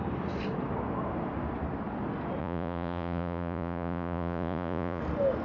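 Steady outdoor traffic noise, a continuous rumbling hum with no single engine standing out. There is a brief hiss about half a second in and a short squeak near the end.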